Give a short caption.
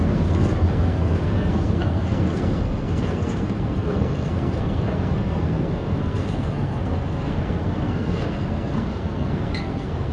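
Intermodal container flat wagons of a freight train rolling past: a steady rumble of wheels on rail with occasional faint clicks, slowly getting quieter.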